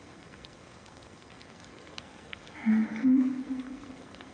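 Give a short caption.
A woman's soft voice in a near-silent room.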